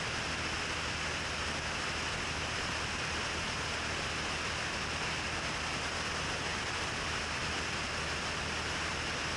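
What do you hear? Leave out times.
Light single-engine propeller plane in steady cruise: the engine and propeller make an even low drone under a loud, constant rush of wind.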